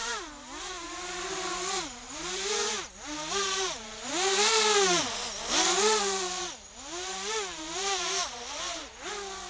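Racing quadcopter's motors and propellers buzzing, the pitch swooping up and down constantly with the throttle. Loudest as it passes close overhead about four and a half seconds in.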